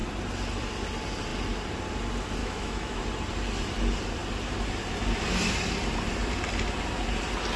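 Steady low rumble of a car driving, heard from inside the cabin: engine and tyre noise. A brief higher noise about five and a half seconds in.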